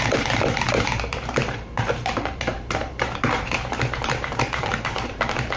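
Stand-mixer wire whisk beating a runny egg and condensed-milk mixture by hand in a plastic bowl: rapid, irregular clicks and taps of the metal wires against the bowl, with soft sloshing.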